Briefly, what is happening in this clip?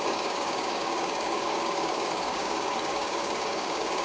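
16mm film projector running steadily, playing a silent film.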